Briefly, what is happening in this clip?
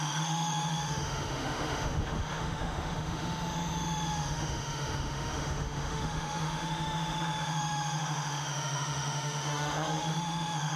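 Electric motors and propellers of a camera drone droning steadily in flight, heard close from the onboard camera.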